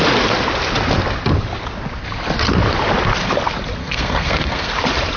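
Small waves lapping at the shore around a beached kayak, a steady wash, broken by a few sharp knocks as the kayak and its paddle are handled.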